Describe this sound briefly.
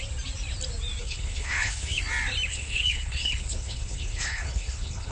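Outdoor ambience of birds chirping and calling.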